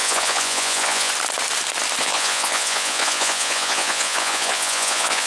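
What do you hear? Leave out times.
Steady rain falling, a continuous hiss with many separate drops striking close by on a tarp.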